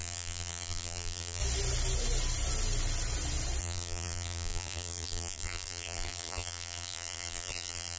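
Eggplant fritter batter deep-frying in hot cooking oil on a low flame: a steady sizzling hiss, with sharper pops and clicks from about four and a half seconds in.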